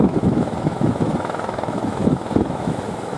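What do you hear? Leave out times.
Strong wind buffeting the microphone in irregular gusts, a dense, continuous rushing rumble.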